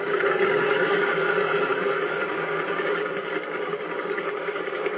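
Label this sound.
model train sound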